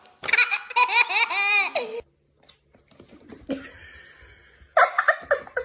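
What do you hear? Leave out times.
Babies laughing.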